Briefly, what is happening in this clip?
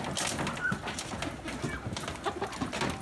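Freedom Ranger chickens clucking and giving short squawking calls, amid scattered sharp knocks and rattles.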